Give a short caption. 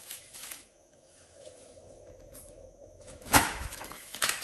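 Hands kneading, squeezing and stretching a large lump of glossy slime, giving dense, irregular sticky crackles and clicks as it pulls apart and folds, in louder clusters when it is pulled hardest.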